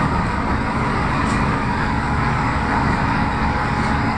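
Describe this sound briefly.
Orion VII CNG bus's engine and drivetrain running with a steady drone, heard from inside the passenger cabin.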